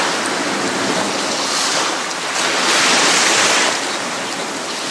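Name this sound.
ocean waves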